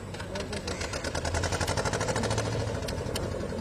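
Boat engine running with a rapid, even beat, growing louder about a second in and easing off near the end, with voices of people on board behind it.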